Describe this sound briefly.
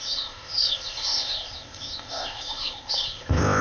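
Small birds chirping in quick, falling high notes after a brief hiss.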